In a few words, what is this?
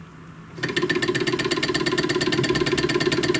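Stirling engine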